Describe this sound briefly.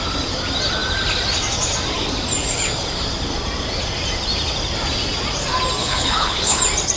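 Bird ambience.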